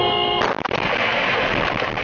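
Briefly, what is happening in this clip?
Steady road noise inside a moving car, a car horn sounding two short blasts.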